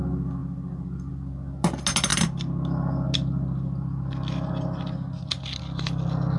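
Die-cast metal parts of a Matchbox Audi Quattro model, the body shell and base plate, clicking and clinking against each other as they are handled: a quick cluster of sharp clicks about one and a half seconds in, then scattered lighter ticks. A steady low hum runs underneath.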